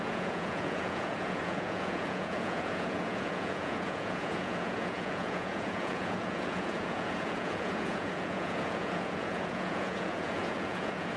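Heavy rain pouring steadily, an even dense hiss with no let-up, heard from inside a bus shelter.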